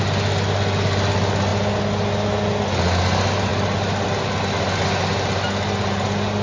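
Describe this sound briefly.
Crawler bulldozer's diesel engine running steadily as the machine works, its note shifting briefly a few times.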